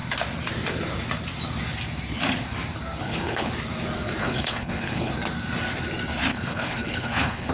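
A steady, high-pitched insect drone, with scattered sharp snaps and rustles as leafy vegetables are picked by hand. Two short, faint chirps come in the second half.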